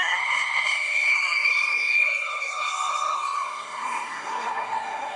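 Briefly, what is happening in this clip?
Sirens of a Seagrave Aerialscope tower ladder truck responding. One siren wails.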